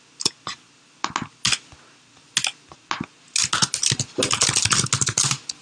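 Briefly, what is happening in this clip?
Typing on a computer keyboard: a few scattered keystrokes.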